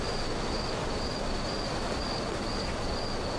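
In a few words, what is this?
cricket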